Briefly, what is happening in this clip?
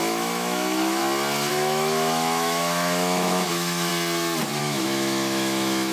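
Ducati Streetfighter 848's L-twin engine running through a Termignoni exhaust on a rolling-road dyno.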